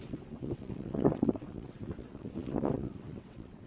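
Wind buffeting the microphone in gusts, a low rumble that swells strongly about a second in and again near three seconds.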